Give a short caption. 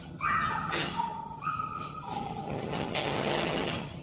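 A dog whining in about four short, high-pitched whimpers.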